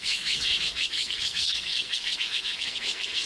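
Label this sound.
birds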